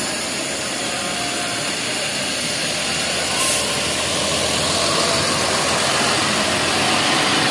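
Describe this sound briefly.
Mercedes-Benz OH 1526 NG coach's rear-mounted diesel engine running as the bus pulls away and drives past.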